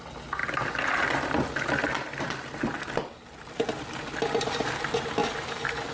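Freshly popped popcorn pouring from a metal pan into a plastic bowl: a dense rustling patter with many small clicks in the first few seconds, one sharp knock about three seconds in, then a lighter, sparser rustle.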